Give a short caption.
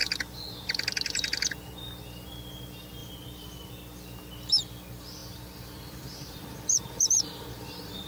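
Ural owl chicks calling.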